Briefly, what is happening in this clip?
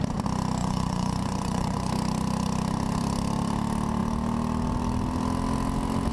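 Racing kart engine heard from on board, running hard.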